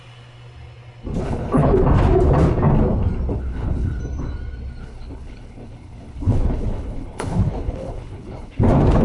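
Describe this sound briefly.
Inside a JR 103 series 1500 electric train carriage as it sets off: a faint steady hum.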